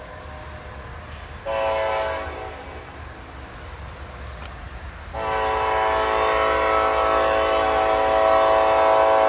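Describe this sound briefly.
Norfolk Southern diesel freight locomotive's air horn sounding the grade-crossing signal from down the line.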